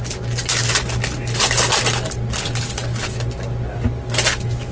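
Foil trading-card pack wrapper crinkling and tearing as it is opened and the cards are pulled out, in a few short bursts, the loudest about one and a half seconds in. A steady low hum runs underneath.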